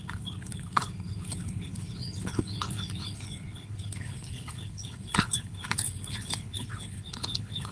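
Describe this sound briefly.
A cat chewing fried fish close up, with sharp, irregular crunches as it bites through the crisp skin and bones. Birds chirp throughout in the background.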